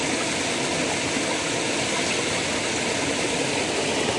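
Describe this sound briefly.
Fast-flowing river water swollen by monsoon rain, a steady, unbroken rush.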